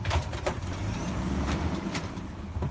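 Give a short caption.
Natural-gas Autocar WX garbage truck engine running and revving, its pitch rising and falling.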